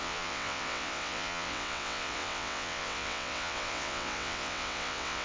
Soundscapes > Nature
A recording of water flowing through a stream at Wolseley Nature reserve.
flowing, field, birds, nature, wildlife, reserve, ambience, recordings, water, stream